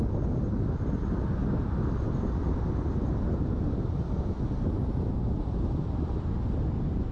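Steady wind buffeting on the microphone of a camera mounted outside a car at freeway speed, a dense low rumble mixed with tyre and road noise.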